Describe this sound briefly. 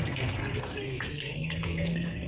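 Steady watery hiss of rain and water on a waterlogged street.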